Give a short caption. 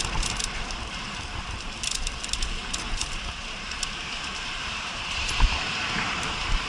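Mountain bike being ridden fast over a rough dirt and grass track: a steady hiss of tyres on the ground, with frequent clicks and rattles from the bike over bumps and a low rumble underneath.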